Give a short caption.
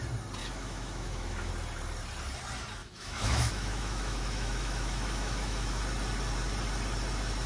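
1973 Ford Mustang V8 running on its freshly rebuilt Motorcraft 2100 two-barrel carburetor.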